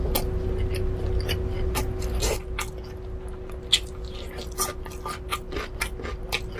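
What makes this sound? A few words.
pouring drink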